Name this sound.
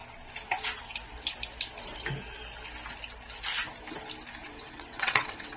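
frying egg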